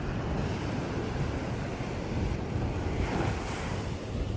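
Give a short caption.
Small ocean waves breaking and washing up a sandy beach.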